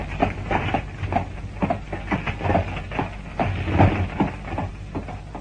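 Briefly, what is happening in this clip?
Horse's hooves clip-clopping in a quick, uneven rhythm as a horse-drawn carriage sets off, slowly fading away.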